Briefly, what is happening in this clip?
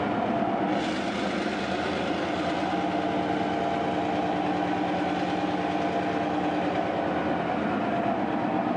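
EMD 12-567C two-stroke V12 diesel engine of a 1956 NOHAB-built SJ T41 locomotive running loudly and steadily with the locomotive standing still.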